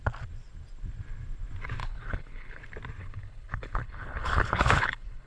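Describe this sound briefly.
Rustling and crackling of leaves and undergrowth as a hand pushes through bushes and reaches into the forest leaf litter to pick a mushroom.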